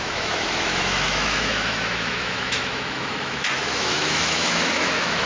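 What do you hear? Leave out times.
Cars driving one after another across a railway level crossing, engine and tyre noise swelling and fading as each passes.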